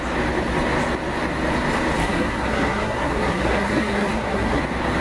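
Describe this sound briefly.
Scania DSC1171 11-litre six-cylinder turbo diesel of a Scania L113CRL bus running under way, heard inside the passenger cabin: a steady low drone with road and body noise.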